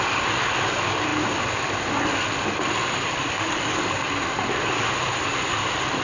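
Raw chicken pieces frying in hot oil with onions, tomatoes and chillies in an aluminium pot while being stirred with a spatula: a steady sizzle.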